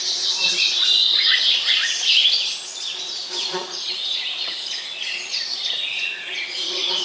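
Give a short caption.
Songbirds singing, with several chirping and trilling phrases overlapping, and a couple of faint knocks later on.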